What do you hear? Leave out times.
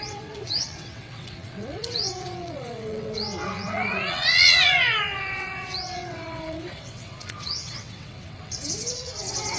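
Two cats yowling at each other in a territorial standoff: long, wavering, drawn-out yowls, often overlapping.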